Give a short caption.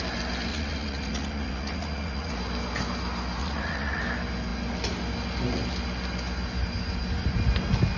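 Engine of a utility bucket truck running steadily while it powers the boom, a constant low drone with a few sharp clicks and knocks from the line work.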